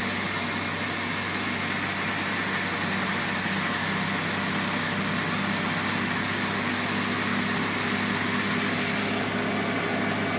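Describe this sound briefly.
Dodge WC-54's flathead straight-six engine running steadily at cruising speed, heard from inside the cab with tyre and road noise.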